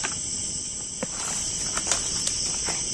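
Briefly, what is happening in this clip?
Steady high-pitched trilling of night insects in the forest, with a few sharp clicks and knocks from plastic plates and utensils being handled.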